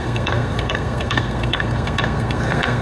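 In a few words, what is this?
grease gun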